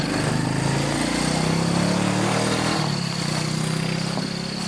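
A small engine running and fading away, quieter from about three seconds in, over a steady high insect buzz.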